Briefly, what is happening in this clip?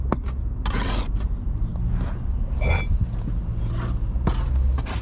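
Steel brick trowel scraping and slapping wet mortar on a mortar board and on bricks.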